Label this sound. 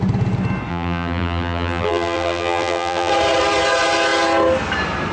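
freight train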